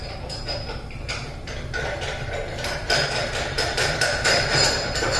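Frosted glass bell shade clinking and scraping against the metal holder of a vanity light fixture as it is fitted and turned into place: a run of small ticks, thicker in the second half, with a faint glassy ring.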